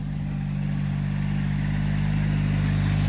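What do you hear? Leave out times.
Utility vehicle engine running steadily.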